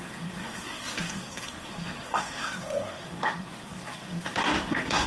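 Boiling-hot tomato sauce hissing and bubbling faintly over raw green peppers in a wide metal pan, with a few sharp clicks and two louder knocks about four and a half seconds in.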